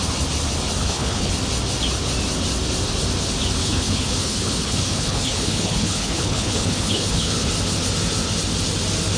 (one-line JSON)
{"title": "Sec., Minfu Rd., Yangmei Dist., Taoyuan City - In the pool side", "date": "2017-08-11 18:16:00", "description": "In the pool side, Traffic sound, Opposite the train running through, Cicadas, Garbage truck passes, Zoom H2n MS+XY", "latitude": "24.92", "longitude": "121.13", "altitude": "138", "timezone": "Asia/Taipei"}